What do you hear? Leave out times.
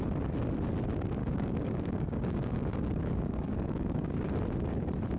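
Loud, steady wind rush buffeting the microphone of a bow-mounted camera on a Stabicraft 2050 boat running at speed over choppy water, deep and rumbling, with no clear engine note standing out.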